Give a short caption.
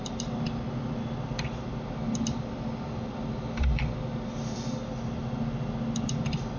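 Computer mouse and keyboard clicks.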